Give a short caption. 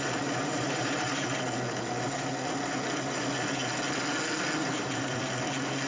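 Chinese mini lathe running under load while a 3/4-inch HSS twist drill bores into 316 stainless steel: a steady, loud mix of motor running and drill cutting.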